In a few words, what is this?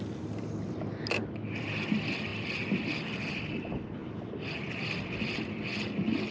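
fishing reel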